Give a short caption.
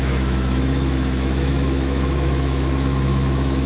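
Jeep engine running steadily while driving up a dirt trail, heard from on board.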